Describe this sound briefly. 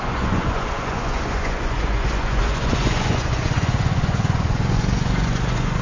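Road traffic noise heard from a car driving along a busy road: a steady low rumble of engine and tyres, with other vehicles going by.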